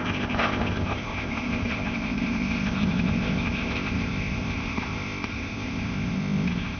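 A steady low mechanical hum with a slowly wavering tone in it, and a few faint clicks.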